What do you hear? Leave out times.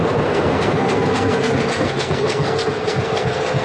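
Romanian electric locomotives passing at speed, growing louder as they come close. Under the rumble there is a steady hum, and the wheels click regularly over the rail joints.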